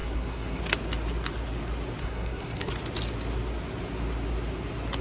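A few sharp snips of decorative-edge craft scissors cutting paper, spread over several seconds, the first snips the loudest, over the steady low hum of garage fans.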